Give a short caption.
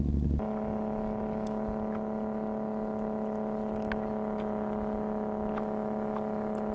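Small fishing boat's engine running steadily.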